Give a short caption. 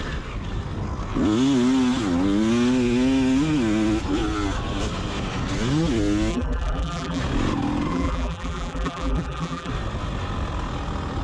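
1999 Honda CR250R's two-stroke single-cylinder engine under riding load, revving up and down repeatedly as the throttle is worked.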